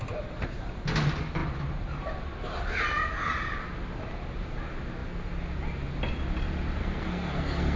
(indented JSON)
{
  "title": "Sec., Xinsheng N. Rd., Zhongshan Dist. - walking on the Road",
  "date": "2014-02-06 18:17:00",
  "description": "walking on the Road, Environmental sounds, Motorcycle sound, Traffic Sound, Binaural recordings, Zoom H4n+ Soundman OKM II",
  "latitude": "25.06",
  "longitude": "121.53",
  "timezone": "Asia/Taipei"
}